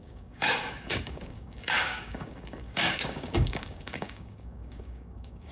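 A metal shovel blade chopping at a large icicle: three sharp cracking hits a little over a second apart, followed by a few lighter knocks as the ice breaks away and pieces fall.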